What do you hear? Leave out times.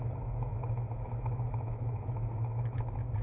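Steady wind rush and road rumble picked up by a handlebar-mounted GoPro Hero 4 on a moving bicycle, with a few sharp clicks and knocks from bumps jolting the handlebars.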